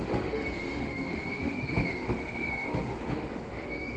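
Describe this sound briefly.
Seibu Ikebukuro Line stainless-steel electric commuter train pulling into the platform: steady rumble of the wheels with repeated clicking over rail joints.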